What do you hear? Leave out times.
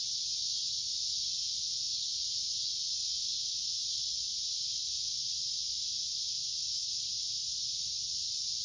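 A chorus of cicadas: a steady, unbroken high-pitched drone.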